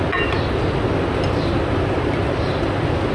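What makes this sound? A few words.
container and bowl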